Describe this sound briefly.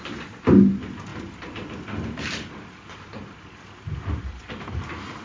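Footsteps and shuffling on a stage floor as performers change places.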